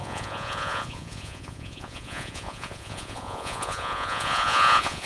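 Domestic hens clucking, then one longer call that swells from about three seconds in and stops abruptly near the end.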